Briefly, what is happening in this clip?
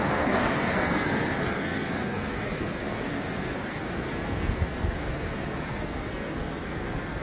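Waterfall rushing down sloping rock ledges.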